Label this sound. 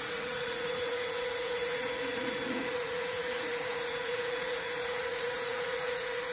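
paint sprayer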